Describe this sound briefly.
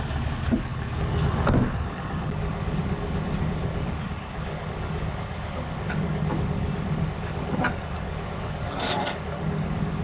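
Dodge Ram 4500 tow truck's engine running steadily.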